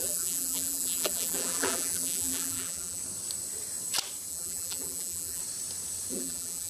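Scissors cutting through the thin plastic of a chair shell moulded onto a cement pot: a few sharp snips and clicks, the loudest about four seconds in, over a steady background hiss.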